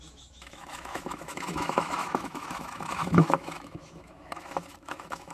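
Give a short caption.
Budgerigar chicks shuffling in a plastic nest tray: claws scratching and pattering on the plastic and shavings, mixed with their chirping.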